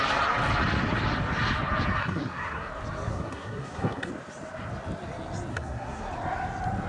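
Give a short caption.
Turbine engine of a giant-scale radio-controlled F-15 Eagle model jet in flight: a continuous jet whine and rush whose pitch wavers up and down as the model manoeuvres and passes.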